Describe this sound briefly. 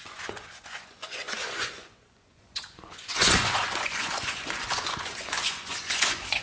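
Cardboard pizza box crackling and crunching: a few quieter rustles.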